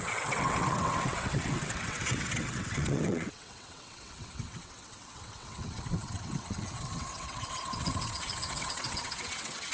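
Small live-steam garden-railway locomotive running past with a train of wooden wagons, its wheels clattering and knocking over the track. About three and a half seconds in the sound drops suddenly to a quieter, uneven clatter of the wagons rolling by.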